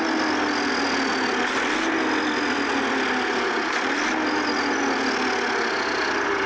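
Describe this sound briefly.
Massey Ferguson 241 tractor's diesel engine running.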